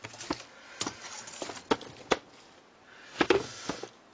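Several sharp clicks and taps of a knitting machine's metal needle retainer bar and small hand tools being handled, with a short rustle late on.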